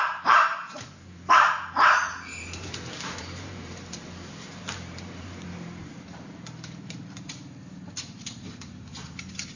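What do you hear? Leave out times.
Small long-haired dog barking in short sharp yaps: a few scattered barks early.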